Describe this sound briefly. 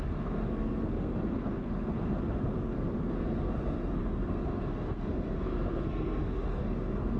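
Vehicle engine idling, a steady low hum.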